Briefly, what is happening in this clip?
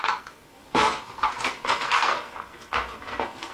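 Plastic dice clattering against each other and a small box as a hand rummages through them.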